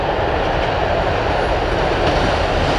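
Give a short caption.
EMD diesel-electric locomotive hauling a freight train of tank wagons passes by. The steady engine drone and rolling wheel noise build up, hold loud.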